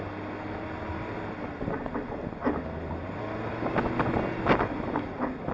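Suzuki Jimny's engine running steadily while driving over desert sand, with wind rushing over the microphone on its hood. From about two seconds in, irregular knocks and thumps come more and more often.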